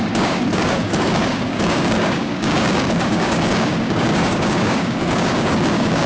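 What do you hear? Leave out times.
Fireworks going off in a dense, unbroken barrage of bangs and crackle, very loud throughout.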